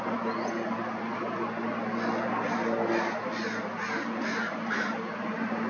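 Steady drone of the Cessna 185 floatplane's piston engine and propeller going past. From about two and a half seconds in, a crow caws about seven times in a quick even series, with a faint high chirp of a small bird just before.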